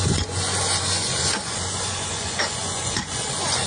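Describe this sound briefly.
Gas cutting torch hissing as its flame heats a heavy truck's rear wheel hub.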